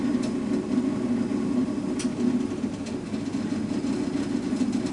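RepRap 3D printer's stepper motors running as the print head follows the hand-tracked path and extrudes plastic, a steady mechanical drone with a faint click about two seconds in.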